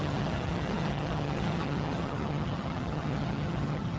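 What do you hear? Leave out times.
Surf washing up the beach, with wind buffeting the microphone.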